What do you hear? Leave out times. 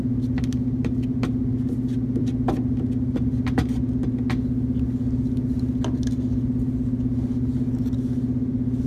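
A steady low hum throughout, with a few faint taps and rustles as construction-paper pieces are handled and pressed down with a glue stick.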